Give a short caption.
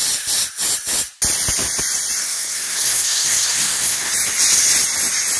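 Compressed-air blow gun blasting into the ports of a cleaned EGR valve to clear out grit and loose debris.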